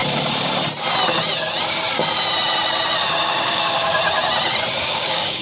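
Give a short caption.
Makita cordless drill running steadily as it bores screw holes through a wooden table-saw insert plate, its motor whining high.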